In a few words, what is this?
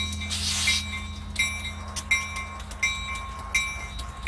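locomotive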